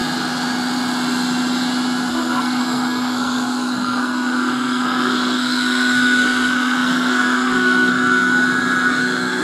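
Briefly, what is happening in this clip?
Radio-controlled scale model helicopter flying: a steady whine from its motor and main rotor.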